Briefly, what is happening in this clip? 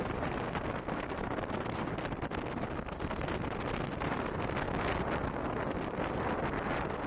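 Steady wind noise buffeting the microphone of a rider on a moving two-wheeler, over the vehicle's running and road noise.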